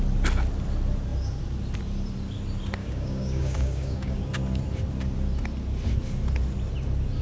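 A steady low rumbling drone under outdoor ambience, with scattered light footsteps and rustles, and a few faint bird chirps.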